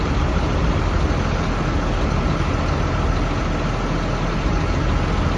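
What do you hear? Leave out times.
1997 Isuzu FTR dump truck's diesel engine running steadily at idle while the dump bed is raised.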